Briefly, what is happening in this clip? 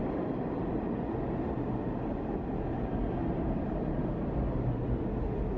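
NYC subway train of R46 cars pulling into the station and braking, a loud steady rumble of wheels on rail.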